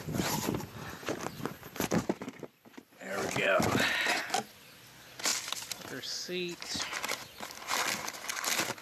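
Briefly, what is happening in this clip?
Cardboard box flaps and crumpled packing paper rustling and crackling in irregular bursts as a boxed new brake caliper is unwrapped by hand.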